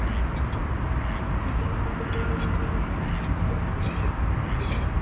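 Steady low rumble of distant road traffic, with a few faint clicks scattered through it, several close together near the end.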